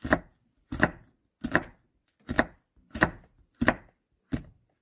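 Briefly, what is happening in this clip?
Kitchen knife chopping a green bell pepper on a wooden cutting board.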